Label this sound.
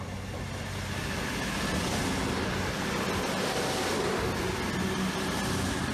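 diesel train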